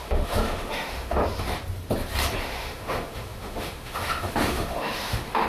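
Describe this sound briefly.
Scattered knocks, scrapes and rubs of a climber's hands and shoes jamming and shifting along wooden ceiling beams.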